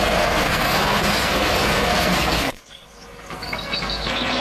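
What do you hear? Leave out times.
Diesel tipper lorry running as it tips and spreads road stone.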